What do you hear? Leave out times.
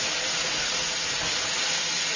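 Steam hissing loudly and steadily from a small Andrew Barclay industrial tank locomotive, blowing out low around its cylinders.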